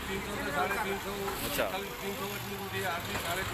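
A motor vehicle engine idling steadily, under indistinct voices of people around.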